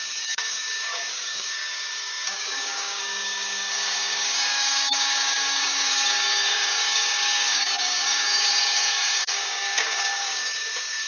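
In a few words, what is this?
table saw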